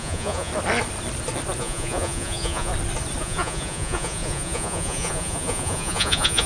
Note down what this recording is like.
A recording of duck and bird chatter with sounds of cicadas and rattle used to chase away birds in the background taken on a rice field near Omah Apik.